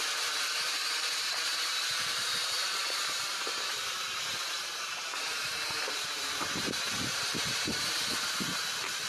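Syma toy quadcopter's small motors and propellers whining steadily overhead, a thin high-pitched hiss. A few faint short clicks come in the second half.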